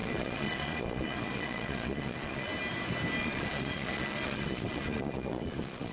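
Blue Star 2 ferry's engines running with a steady low rumble and a faint high whine as the ship manoeuvres stern-first to dock, mixed with gusty wind buffeting.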